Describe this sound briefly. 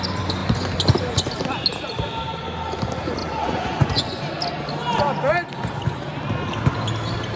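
Indoor basketball game: a ball bouncing on a hard court in irregular knocks, with indistinct voices of players and spectators, a few brief high squeals, and a steady low hum.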